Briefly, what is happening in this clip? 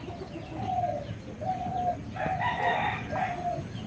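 Chickens clucking faintly in short, repeated calls, in two spells.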